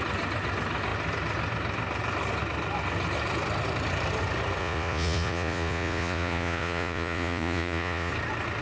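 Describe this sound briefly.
A diesel tractor engine, on an Eicher 557, running under load as the tractor manoeuvres a loaded tipping trailer.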